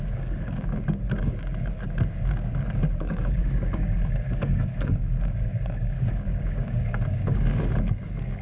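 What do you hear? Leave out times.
Wind buffeting the microphone of a camera mounted on a hang glider in flight: a loud, steady low rumble of airflow.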